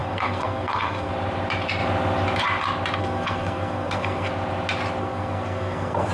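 Steel spoon scraping and tapping against a stainless-steel grinder jar and bowl as coarse-ground lentil paste is scooped out: irregular light clicks and clinks.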